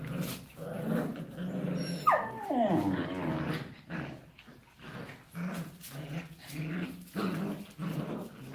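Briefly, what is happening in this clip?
Border collies play-growling almost continuously as they wrestle and pile onto one dog, in long low rumbles with brief pauses.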